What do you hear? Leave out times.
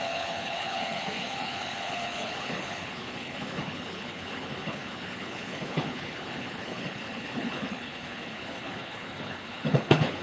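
Keikyu 1500-series electric train with a Mitsubishi VVVF inverter running, heard from inside the car: the inverter and traction-motor whine rises slowly in pitch as the train picks up speed, over steady wheel and rail noise. Several wheel clacks over rail joints.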